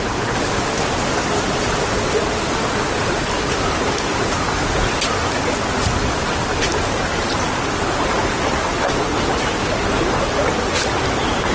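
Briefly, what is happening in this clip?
Steady outdoor background hiss.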